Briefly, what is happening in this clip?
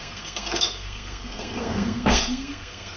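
Small glass jar being handled and a metal spoon scooping from it: a few light, separate clicks and clinks of spoon and lid against glass.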